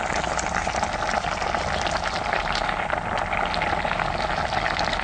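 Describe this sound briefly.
A pan of chicken, lentil and leafy-greens broth boiling: a steady bubbling hiss scattered with many small pops.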